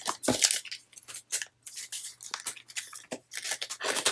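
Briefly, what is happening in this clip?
Paper stickers being peeled off a card and their backing, with paper and plastic sleeve handling.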